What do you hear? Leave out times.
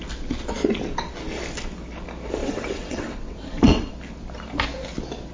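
Cutlery and dishes clinking at a meal.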